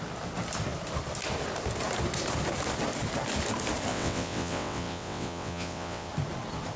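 Pony's hoofbeats at a working trot on a loose indoor arena surface, getting louder as it passes close by about two and a half to three and a half seconds in, then fading.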